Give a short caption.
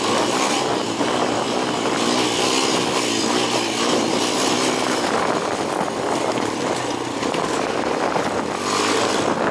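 Honda 250EX ATV's single-cylinder four-stroke engine running under way, its revs rising and falling, over a steady rush of wind and gravel noise.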